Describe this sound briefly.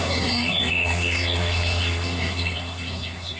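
Birds chirping and trilling in a busy chorus over a low steady hum.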